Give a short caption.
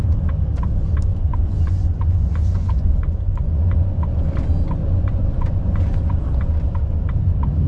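Volvo FH 460 truck's 13-litre six-cylinder diesel running steadily with road rumble, a deep even drone.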